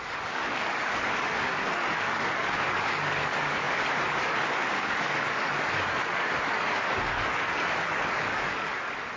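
Concert-hall audience applauding, breaking out from silence and swelling within about a second to full, steady applause that eases off near the end.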